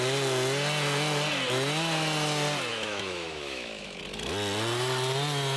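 Two-stroke chainsaw cutting into a conifer trunk at full throttle, sawing a girdling ring through the bark and outer wood to cut off the tree's water flow. About two and a half seconds in, the engine revs fall away nearly to idle, then it is throttled back up and cuts on.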